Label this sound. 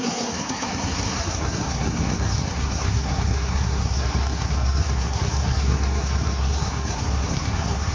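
car engine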